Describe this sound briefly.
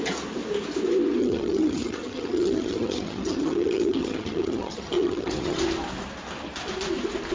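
Domestic pigeons cooing, a near-continuous string of low, rolling coos, with a few brief rustling or scuffling noises in between.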